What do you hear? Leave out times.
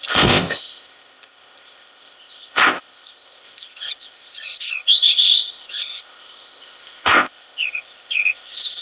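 Small birds chirping in quick, high runs, over handling noise of small plastic toy parts.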